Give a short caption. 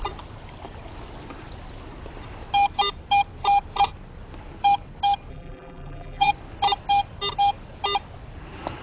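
Garrett AT Pro metal detector giving short beeps in quick bursts as its coil is swept over gravelly ground. The tones change between a lower and a higher pitch from one run of beeps to the next.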